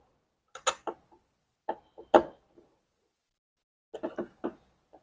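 Phillips screwdriver turning screws out of a washing machine's plastic control panel: short clicks and knocks in small clusters, a second or two apart.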